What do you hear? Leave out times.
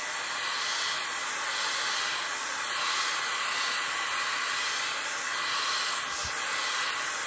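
Handheld hair dryer running steadily, blowing air onto a wet acrylic painting, a constant hiss with a faint high whine.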